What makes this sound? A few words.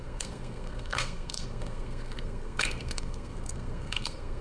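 slime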